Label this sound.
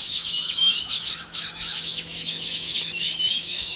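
weaver birds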